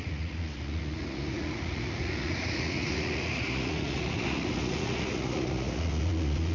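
Distant engine noise from passing traffic, a steady rumble that swells to a peak about halfway through and eases off.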